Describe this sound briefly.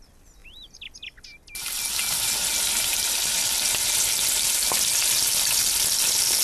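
Hot oil sizzling loudly as poha fingers deep-fry in a miniature kadai.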